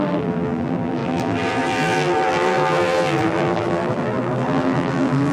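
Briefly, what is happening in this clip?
Race car engines going by one after another at speed, each engine note rising and falling as the cars pass.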